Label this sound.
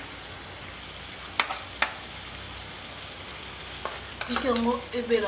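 sizzling food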